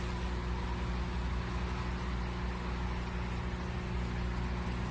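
Steady low mechanical hum of a running machine, even in pitch and level throughout.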